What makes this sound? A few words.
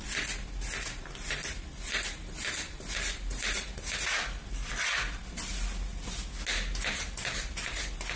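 knife chopping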